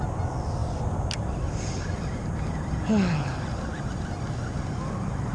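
Steady low outdoor noise with a brief tick about a second in, and one short call that falls in pitch, like a honk, about three seconds in.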